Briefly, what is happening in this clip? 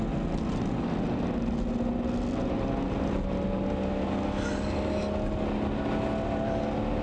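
BMW 525i E34's M50B25TU 2.5-litre straight-six engine pulling the car along, heard from inside the cabin over steady road and tyre noise.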